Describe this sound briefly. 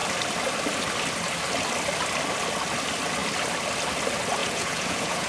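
Gentle forest stream flowing, a steady rush of water with fine trickling and gurgling, unchanging throughout.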